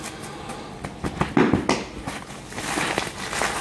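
Black plastic parcel wrapping and packing tape crinkling and crackling as the parcel is pulled open by hand, with a cluster of sharp crackles in the middle.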